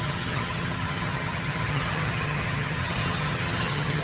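Badminton rackets striking the shuttlecock during a doubles rally: a few sharp hits in the second half, over a steady low hum.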